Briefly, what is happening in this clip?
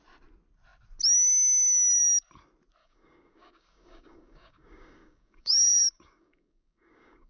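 A shrill gundog training whistle used to handle a working cocker spaniel.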